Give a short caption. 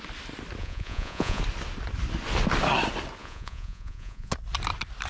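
Footsteps scuffing and clattering over loose boulders, with scattered sharp clicks and knocks of boots and hands on stone.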